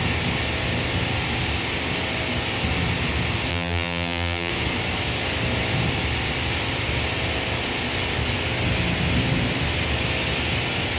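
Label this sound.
wind and jet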